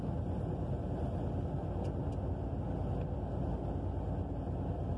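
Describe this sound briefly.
Steady drone of a truck's engine and road noise heard inside the cab while cruising on the highway.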